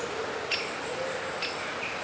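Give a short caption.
Songbirds chirping and calling, with many quick high chirps and louder calls now and then, over the steady rush of a river.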